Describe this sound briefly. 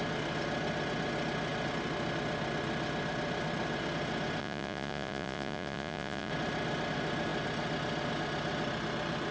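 Tractor engine idling steadily at about 900 RPM while its hydraulic pump pushes oil through a flow meter on the loader's third-function lines.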